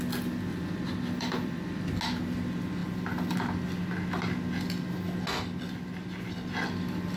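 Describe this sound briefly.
A large kitchen knife cutting an omelette on a ceramic plate: irregular sharp clicks and taps of the blade striking the plate, over a steady low hum.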